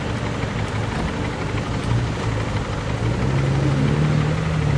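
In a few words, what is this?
truck engine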